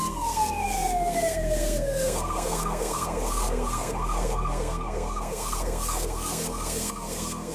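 Emergency vehicle siren: a slow wail falling in pitch, which switches about two seconds in to a fast yelp of about three or four sweeps a second.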